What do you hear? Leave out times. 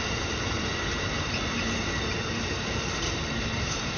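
Amtrak passenger cars rolling past on steel rails: a steady rumble of wheels with a high, steady ringing squeal from the wheels and a few sharp clacks.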